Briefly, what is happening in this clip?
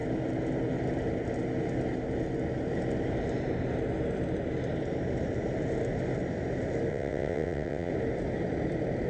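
Diesel engines of a Claas Lexion 460 combine harvester and a John Deere 6420 tractor running steadily under load while harvesting barley, a continuous engine drone over the rough sound of the machinery working.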